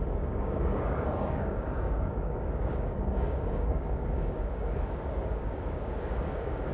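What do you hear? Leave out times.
A car driving along the road: a steady low rumble of road and tyre noise.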